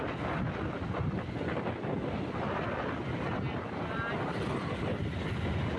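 Wind rushing and buffeting over the microphone of a phone held on a moving motorbike, with road and engine noise beneath it and a few brief, indistinct voices.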